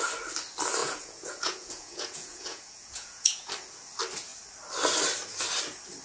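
Thin wheat noodles slurped from chopsticks in a few short, airy sucks, with chewing and small mouth clicks in between.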